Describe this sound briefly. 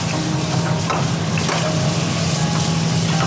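Dal makhani sizzling in a steel pan over a high gas flame while a metal ladle stirs and scrapes through it, with a few sharper scrapes standing out. A steady low hum runs underneath.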